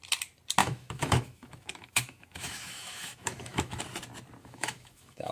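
Tightly sealed clear plastic blister packaging of a die-cast model car being cracked and pried open by hand: a run of sharp clicks and crackles, with a longer crinkling stretch around the middle.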